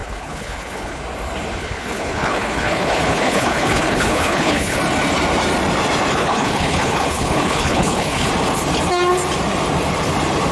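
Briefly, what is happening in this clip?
Passenger express train hauled by an electric locomotive running past at speed.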